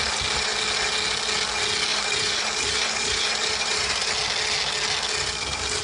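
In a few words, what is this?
hand blender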